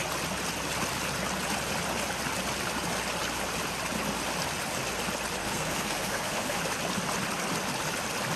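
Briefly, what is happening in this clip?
Steady rushing of flowing water, even and unbroken, with no distinct splashes or other events.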